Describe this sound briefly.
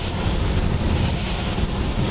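Heavy rain on a moving car, heard from inside the cabin: a steady hiss of rain hitting the roof and windshield mixed with tyres running on the wet road.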